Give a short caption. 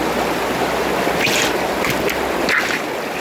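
Shallow rocky stream running over stones, an even steady rush of water.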